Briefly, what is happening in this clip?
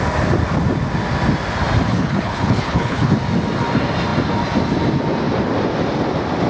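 Boeing 747-400 freighter's four jet engines during landing.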